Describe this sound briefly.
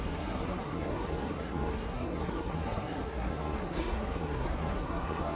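Large coach's diesel engine running steadily with a heavy low rumble as the bus moves through the terminal yard.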